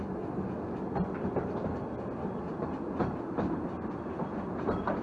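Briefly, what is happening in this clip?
Narrow-gauge railway carriage rolling along the track, heard from inside the carriage.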